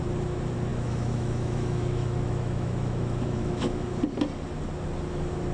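Steady low mechanical hum with a fixed pitch, and a couple of light plastic knocks about three and a half seconds in as the plastic oil drain container's screen is lifted.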